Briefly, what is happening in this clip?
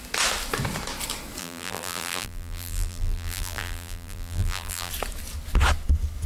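Footsteps in rubber-soled leather sandals on a parquet wood floor, with low rumbling handling noise from the hand-held camera.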